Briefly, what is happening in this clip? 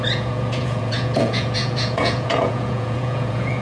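Metal serving utensil clinking against a ceramic pasta bowl.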